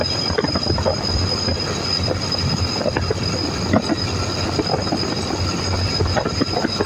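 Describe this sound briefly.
Motorcycle riding at cruising speed: a steady engine hum under wind rushing over the microphone in uneven gusts.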